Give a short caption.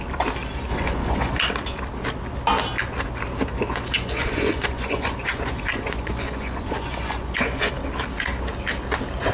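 Close-miked eating: chewing of egg kimbap and sips of ramen broth from a wooden spoon, with scattered sharp clicks of utensils against dishes.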